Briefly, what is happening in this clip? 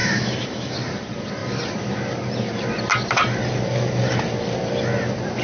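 House crows calling and pecking at clay feeding bowls, with a few sharp knocks of beak on clay.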